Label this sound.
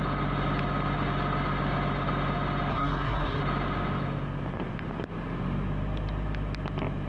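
engine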